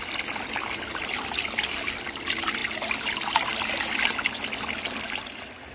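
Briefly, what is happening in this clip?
A stream of water pouring over hands rinsing small fish and splashing into a plastic basin.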